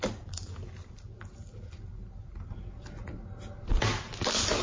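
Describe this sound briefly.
Hands squeezing and kneading slime, making irregular sticky squelches with sharp little pops and crackles.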